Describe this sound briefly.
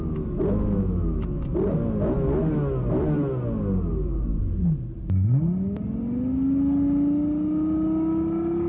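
Lexus LFA's 4.8-litre V10 accelerating hard, its pitch falling and rising with gear changes.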